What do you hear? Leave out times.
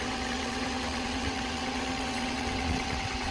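Peugeot turbocharged direct-injection petrol engine being started: a brief crank.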